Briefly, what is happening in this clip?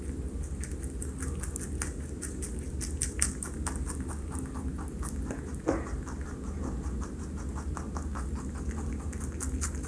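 Baby rabbit chewing lettuce and carrot, a faint run of rapid, fine crunching clicks close to the microphone, over a low steady hum.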